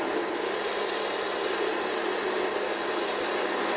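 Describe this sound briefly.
Kärcher K2 electric pressure washer running in bursts as the trigger is pulled and released: a steady motor hum under the hiss of water jetting through a rotary surface-cleaner attachment.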